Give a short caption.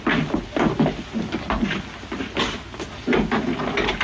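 Footsteps of several people walking across a hard floor.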